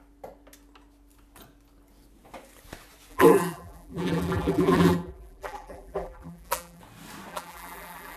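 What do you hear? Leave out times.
Knocks and a loud clatter as the grinder is readied.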